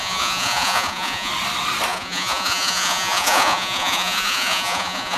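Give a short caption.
Small electric drive motor and gears of a toy remote-control spray racing car whining as it drives across a tiled floor, the pitch rising and falling with the throttle, with scattered clicks.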